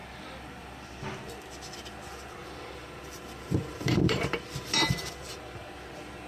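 A short clatter of knocks and metallic clinks, about four seconds in, as katanas and their metal guards are handled on a table, ending with a brief ringing clink.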